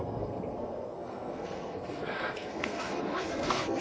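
Wind buffeting a phone microphone outdoors, a steady rushing noise, with a few short scuffing and rustling sounds in the second half.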